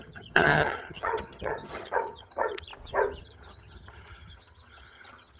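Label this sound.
dog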